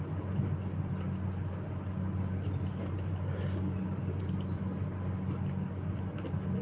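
Close-up eating sounds of bakso meatball soup with spinach: wet slurps of broth and chewing, with a few small light clicks. A steady low hum runs underneath.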